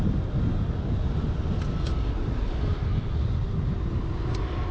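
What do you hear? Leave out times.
Steady rumbling ride noise: wind on the action-camera microphone mixed with passing motor traffic.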